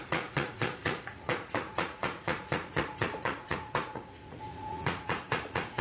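Kitchen knife chopping rapidly on a cutting board, an even run of about four strokes a second. It stops for about a second a little past the middle, then carries on.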